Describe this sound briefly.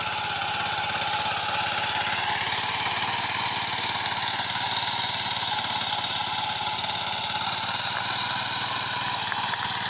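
S Raja walk-behind power tiller's small engine running steadily under load as it tills.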